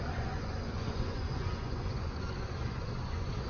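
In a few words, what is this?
truck engine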